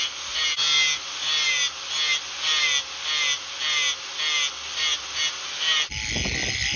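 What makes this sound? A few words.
angle grinder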